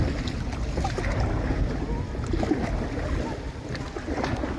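Low wind rumble on the microphone over light water sounds of a kayak being paddled, with a few soft splashes or drips near the end.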